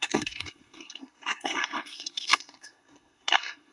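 Road hockey sticks clacking and scraping on asphalt and hitting a plastic ball: a string of sharp knocks, the loudest about two and a half and three and a half seconds in.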